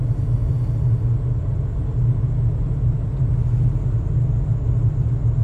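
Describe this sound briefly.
Ford 6.8-litre Triton V10 of a 2003 E-450 motorhome idling steadily while still cold after a cold start, a low even rumble heard from inside the cab.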